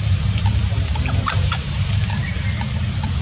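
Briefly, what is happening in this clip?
Baby macaque squeaking in short, high-pitched cries.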